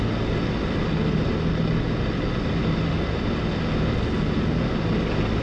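Steady drone of a vehicle cruising at highway speed: a constant low engine hum over road and wind noise.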